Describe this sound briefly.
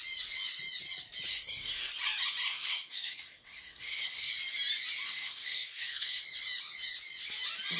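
Parrots squawking: harsh, repeated calls almost without pause.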